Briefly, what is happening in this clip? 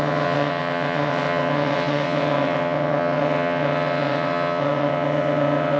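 Cessna floatplane's engine and propeller at full takeoff power, a steady unchanging drone, as the overloaded plane runs across the water on its floats, unable to lift off.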